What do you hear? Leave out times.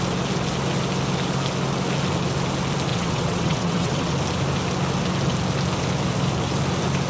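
Steady gentle rain, with steady low tones (binaural frequency tones) humming underneath.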